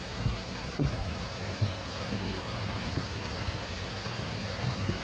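A creek rushing steadily, with soft, uneven footsteps thudding on a footbridge.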